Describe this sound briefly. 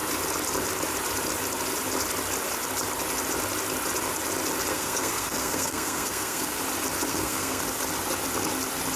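Water running steadily from the tap into a bathtub as it fills.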